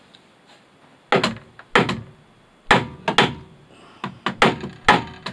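Hammer blows driving a cable staple into a wooden stud to secure electrical cable near a metal junction box. About nine sharp strikes, each with a short metallic ring: spaced out at first, then coming faster near the end.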